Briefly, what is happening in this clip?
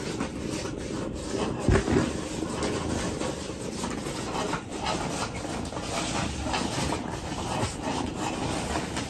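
White kitten purring steadily while being stroked.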